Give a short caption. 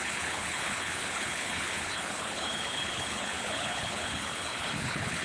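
Fast-flowing floodwater rushing past in a steady, loud wash of noise.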